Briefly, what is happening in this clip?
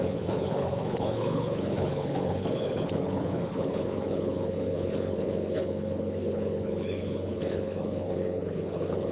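A steady low mechanical hum, like a motor running, with people's voices in the background.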